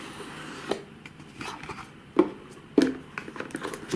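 Cardboard smartphone box being unsealed and opened by hand: a soft rustle for about the first second, then a few light clicks and knocks of the cardboard lid and box, the sharpest about two and a half and three seconds in.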